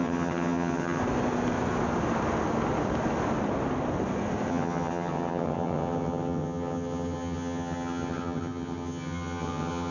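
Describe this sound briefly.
Snowmobile engine running at steady high revs as the sled travels at speed.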